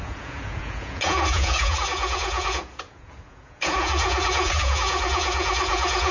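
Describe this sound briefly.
Rebuilt Mercedes M127 inline-six turning over on its starter during a first start attempt after the rebuild: two short spells of cranking with pauses between.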